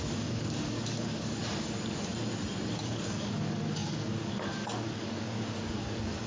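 Metal spoon scraping and clinking against a stainless-steel bowl while serving out chilli chicken gravy, with two sharp ringing clinks about two-thirds of the way through. A steady low hum runs underneath.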